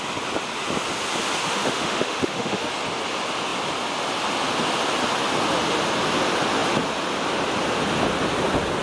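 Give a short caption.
Ocean surf breaking and whitewater washing, a steady rush of water noise.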